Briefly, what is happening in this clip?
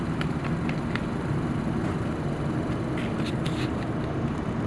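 Steady traffic and engine hum of a parking lot, with a few scattered light taps of footsteps on pavement.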